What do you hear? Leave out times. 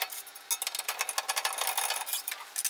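Screwdriver working the screws on a stereo amplifier's metal back panel and chassis, with irregular small clicks, rattles and scrapes of metal parts being handled, and a couple of sharper clicks.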